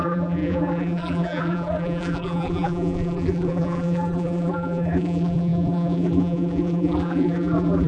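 Indistinct voices talking close by over a steady low engine hum that comes forward in the middle when the talk drops.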